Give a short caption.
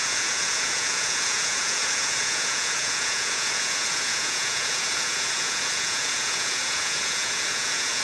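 Creek water cascading, a steady, even rush with no change in level.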